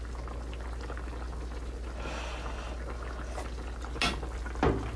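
Pork-bone stew bubbling in a pot, a steady soft boiling sound. About four seconds in there is a sharp clack, and a lighter one half a second later.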